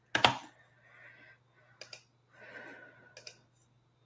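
A short, loud puff of breath on a headset microphone, then softer breathing and faint clicks, about two and three and a half seconds in.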